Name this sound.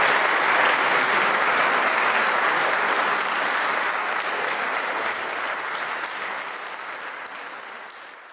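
applause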